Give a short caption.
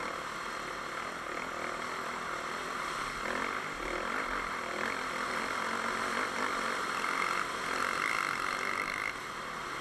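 Dirt bike engine running steadily at race pace, heard from a camera on the bike, under a constant rushing hiss of wind and tyre noise.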